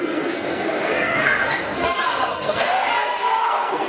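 Live basketball game sound on a gym's hardwood court: a ball bouncing, and sneakers squeaking in a flurry of short squeals in the middle, with players' voices around them in the hall.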